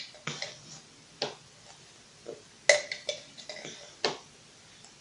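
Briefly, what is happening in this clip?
A spoon clicking and scraping against the sides and bottom of a nearly empty plastic cup as the last of a smoothie is scooped out. About eight short, irregularly spaced clicks and taps.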